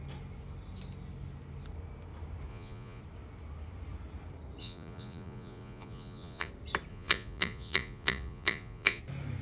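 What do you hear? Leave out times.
Hammer tapping wooden wedges into the top of a rosewood axe handle to lock it in a double-bit axe head's eye.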